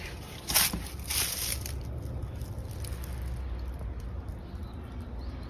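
Two brief rustles of dry grass about half a second in, then quiet outdoor background with a steady low rumble.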